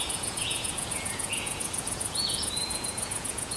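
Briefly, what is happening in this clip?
Insects stridulating in a steady, high, evenly pulsing buzz, with short bird chirps scattered over it.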